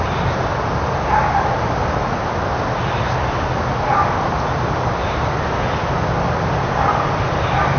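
A dog barking faintly about three times, a few seconds apart, over a steady low outdoor hum.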